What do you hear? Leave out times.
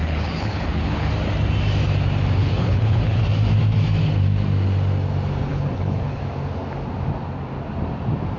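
Race cyclists passing on an open road, with a steady hiss of outdoor noise.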